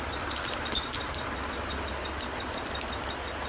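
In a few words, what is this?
metal jingle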